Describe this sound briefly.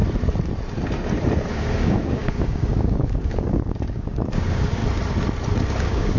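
Adventure motorcycle engine running as the bike climbs a rocky dirt track, with wind noise buffeting the microphone.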